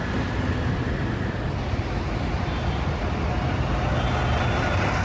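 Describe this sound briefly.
City road traffic: cars, taxis and a double-decker bus driving past close by. Their engines and tyres make a steady noise.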